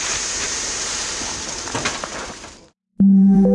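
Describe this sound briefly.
Wet concrete rushing from a hose down a steel chute into a foundation pit.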